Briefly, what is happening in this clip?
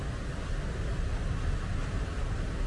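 Muni Metro light-rail train running, heard from on board: a steady low rumble and running noise of the car in motion.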